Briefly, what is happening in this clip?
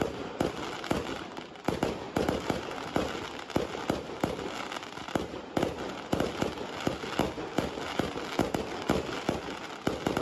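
Fireworks display: a dense, continuous barrage of sharp bangs with crackle.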